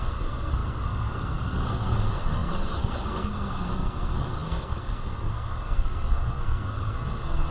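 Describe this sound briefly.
Wind rushing and buffeting over an action camera's microphone on a Honda Navi ridden at road speed, with a low, uneven rumble of road and vehicle noise underneath.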